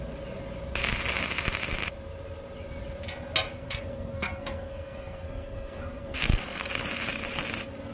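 Two short bursts of stick-welding arc crackle, each about a second long, as the hex nuts are tack-welded onto a threaded steel rod. Between the bursts come a few light metallic clicks from the rod and nuts being handled on the steel table. A faint steady hum runs underneath.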